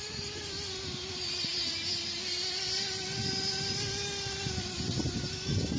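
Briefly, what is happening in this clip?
Small glow-fuel nitro engine of an FTX Carnage RC off-road truck, heard from a distance as a steady high-pitched buzz that wavers slightly in pitch.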